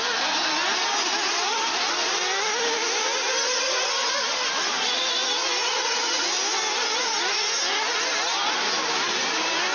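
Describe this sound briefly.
Several 1/8-scale RC off-road buggies' small nitro engines revving hard, their many overlapping high-pitched whines rising and falling continuously as the cars accelerate and brake around the track.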